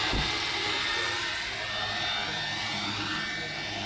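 Large five-bladed RC helicopter flying past: a steady whine from its motor and rotor head, with the pitch gliding in the second half as it passes. A brief low thump comes about half a second in.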